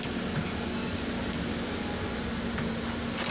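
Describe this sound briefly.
CAT 320D excavator's diesel engine running steadily, with the steel bucket clanking and scraping against rock as it digs.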